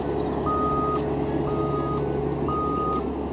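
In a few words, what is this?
road roller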